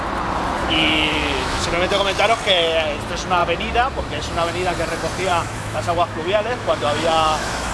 Adelfas, Madrid, Madrid, Spain - Pacífico Puente Abierto - Transecto - 03 - Calle Seco con Avda. Ciudad de Barcelona
Pacífico Puente Abierto - Transecto - Calle Seco con Avda. Ciudad de Barcelona
7 April, 19:00